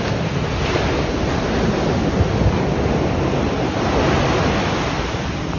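Ocean surf: a wave breaking and its foam washing up the beach as a steady, loud rush of water. It rises sharply as the wave breaks at the very beginning and eases a little near the end.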